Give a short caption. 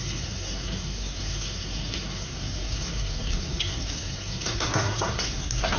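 Smoked pork slices frying in mustard oil in a nonstick pan, a steady sizzling hiss.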